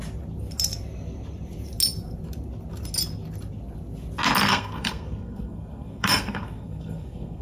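Small metal jumper-cable clamp fittings clinking and clattering as they are picked out of a plastic bin of stripped wire. A few light clicks come first, then two louder clatters, one just past the middle and one about three-quarters of the way through.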